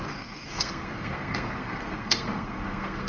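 A few scattered sharp clicks from a computer mouse and keyboard, the loudest about two seconds in, with a brief hiss near the start.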